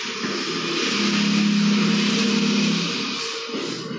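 A motor vehicle passing by, its engine sound swelling to a peak about two seconds in and then fading away, over a steady hiss.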